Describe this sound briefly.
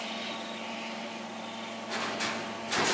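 A few light knocks and handling sounds over a steady low shop hum.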